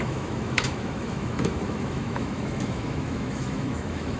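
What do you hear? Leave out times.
Steady low rumble of a commercial kitchen's background machinery, with a few light clicks and taps scattered through it.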